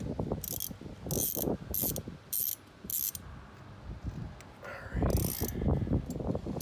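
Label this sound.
ratchet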